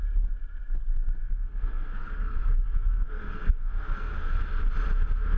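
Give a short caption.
Mountain bike descending a rough gravel and rock trail, recorded on a helmet-mounted camera: heavy wind rumble on the microphone, tyres crunching over loose stones, and frequent rattles and knocks from the bike over bumps. A steady high whine swells and fades throughout.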